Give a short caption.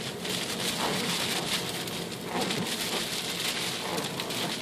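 Heavy rain beating on a car's windshield and roof, heard from inside the cabin as a dense, steady hiss.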